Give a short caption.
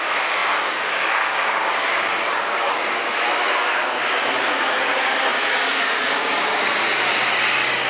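An Airbus A400M's four turboprop engines at climb power as it climbs away from the runway and passes low overhead. The sound grows steadily louder into a loud drone with a sweeping, phasing tone as the aircraft comes over.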